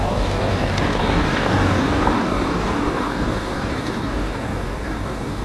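Steady wind noise on the microphone over the low rumble of bicycle tyres rolling on brick paving, swelling between about half a second and three seconds in.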